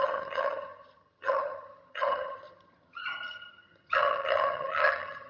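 A dog barking repeatedly, short barks in groups of two or three with brief pauses between the groups.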